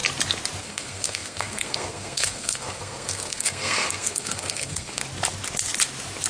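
Cellophane shrink-wrap on a new deck of playing cards crinkling in irregular sharp crackles as fingers pick and tear at it, the plastic proving hard to get off.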